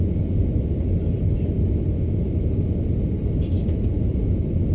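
Airbus A380-861's Engine Alliance GP7200 engines and the rush of air heard inside the cabin during the climb after takeoff: a steady low rumble.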